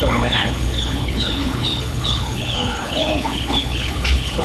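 Domestic chick peeping faintly and over and over, short high peeps about two a second.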